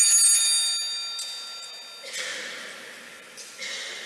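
Altar bells rung at the elevation of the chalice at the consecration: a cluster of small bells rings out high and clear and dies away over about two seconds, followed by two fainter jingles near the middle and end.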